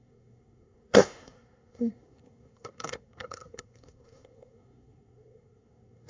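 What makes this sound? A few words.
air rifle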